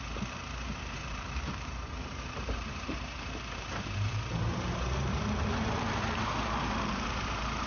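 Motor vehicle engine idling with a steady low hum, with a few faint clicks. It grows louder about halfway through.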